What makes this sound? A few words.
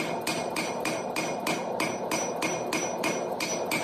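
hammer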